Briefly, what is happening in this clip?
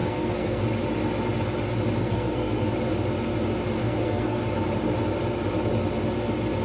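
Wood lathe running at a steady speed, a constant hum with several held tones, while a cloth is held against the spinning resin pen blank to finish it.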